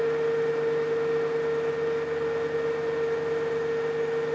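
Metal lathe taking a turning cut on a long shaft, running steadily with a constant high ringing tone: light chatter from the long shaft vibrating under the cut.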